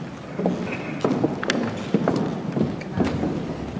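Footsteps and shuffling on a hard floor as people walk about a meeting room, with irregular light knocks and clicks.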